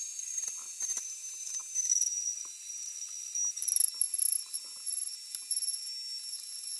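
Table-mounted router spinning with a steady high-pitched whine that sags a little in pitch about one and a half seconds in, as the bit cuts into a hand-turned wooden dowel, with scattered ticks and scrapes from the cut.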